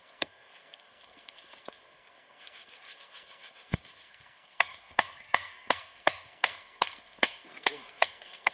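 Splitting kindling on a wooden chopping stump: a fast, even run of sharp wooden knocks, about three a second, starting about halfway through as a blade is driven down into the sticks. Before that there are only a few scattered light knocks and one dull thud.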